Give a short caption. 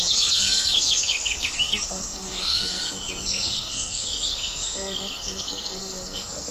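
A dense chorus of many songbirds chirping and trilling, swelling louder several times, with faint short low notes recurring underneath.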